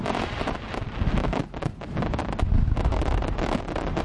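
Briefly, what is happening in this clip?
Professional fireworks display: a dense, continuous barrage of aerial shell bursts and crackling.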